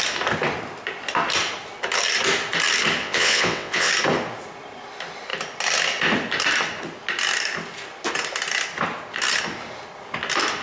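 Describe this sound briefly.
Socket ratchet wrench clicking in repeated short runs as it is swung back and forth on a rust-seized wheel eccentric pin, working the corroded pin loose.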